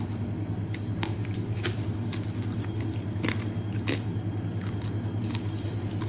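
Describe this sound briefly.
A person chewing crunchy fried pork rinds and papaya salad.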